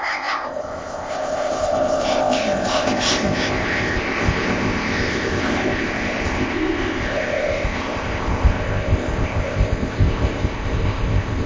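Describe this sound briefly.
South African Railways class 18E electric locomotives sounding their hooter: three short blasts.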